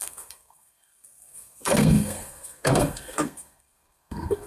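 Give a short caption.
A series of heavy thuds, each dying away quickly, with stretches of dead silence between them.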